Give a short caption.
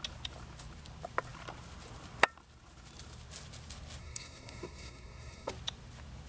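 Tennessee Walker cross pony walking on grass under a rider: soft, uneven hoof falls and scattered light clicks, over a steady low rumble. One sharp knock.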